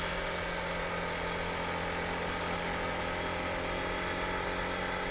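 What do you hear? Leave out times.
Honda CRF250 Rally's single-cylinder four-stroke engine running at steady revs as the motorcycle rides along, its pitch holding constant.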